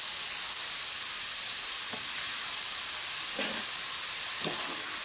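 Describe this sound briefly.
Kurkure dough strips sizzling steadily as they deep-fry in hot oil in a kadhai.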